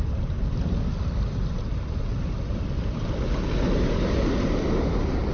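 Wind buffeting the microphone: a steady, loud rumble, a little brighter about halfway through.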